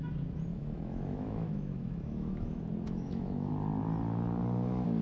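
Street traffic with a motor vehicle's engine accelerating: its pitch climbs steadily for a few seconds, then drops sharply near the end as it shifts or eases off.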